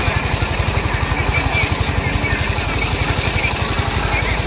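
An engine running steadily, with a low, rapid throb of about ten pulses a second.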